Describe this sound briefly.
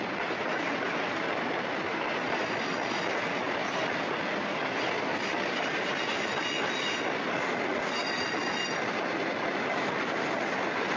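Freight train wagons rolling past at close range: a loud, steady rumble and clatter of steel wheels on rail.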